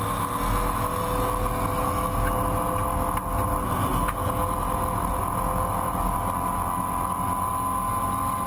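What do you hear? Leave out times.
Racing car engine at full race pace, heard from inside the open-topped cockpit, its pitch climbing and dropping as it runs up through the revs, shifts and brakes for corners.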